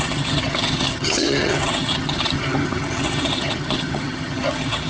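Small needlework scissors making faint, short snips through 1 mm wool felt, one louder snip about one and a half seconds in.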